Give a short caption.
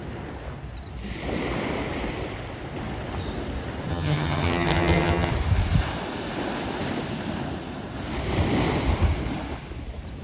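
Small surf breaking and washing up a sandy beach.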